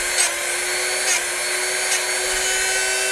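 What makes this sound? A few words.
drill bit sharpener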